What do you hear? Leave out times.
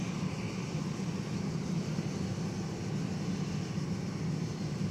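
Airbus A319 jet engines running steadily at low power as the airliner sits on the runway, a steady low rumble with a faint whine.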